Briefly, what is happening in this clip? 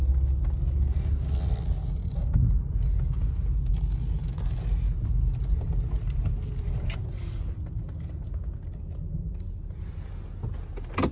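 Honda Pilot driving, heard from inside the cabin.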